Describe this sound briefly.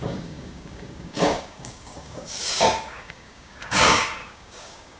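Staffordshire bull terrier snorting with its nose pushed under a sofa seat cushion: a few short, forceful snorts.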